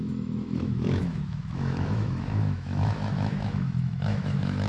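A motor engine running steadily close by, with a low, even hum, cutting off suddenly at the very end.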